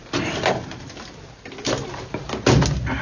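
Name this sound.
footsteps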